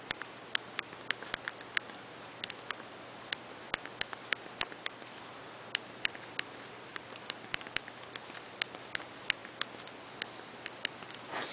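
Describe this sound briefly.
Keys of the LG Xenon's slide-out QWERTY keyboard clicking as a text message is thumb-typed.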